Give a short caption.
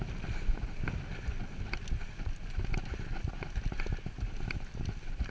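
Mountain bike rolling fast over a bumpy dirt trail: irregular clicks and knocks of the frame, chain and suspension rattling over the ground, over a steady low rumble of wind on the microphone.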